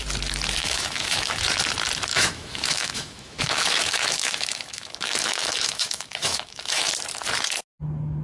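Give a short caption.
Clear slime packed with large colourful beads being squeezed and stretched by hand: a dense, irregular crackling and popping.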